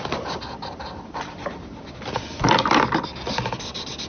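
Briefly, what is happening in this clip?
Marker scratching and rubbing across paper in short colouring strokes.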